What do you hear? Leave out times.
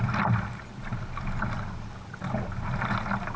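Water washing and lapping against the hull of a paddled canoe under way, with irregular sharp slaps of water and paddle strokes.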